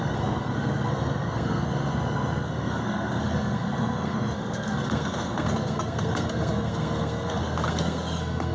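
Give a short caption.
A Volvo B6BLE bus's diesel engine runs steadily under load, heard from inside the passenger cabin as the bus pulls along a hill road. A few sharp rattles or knocks come from the bus.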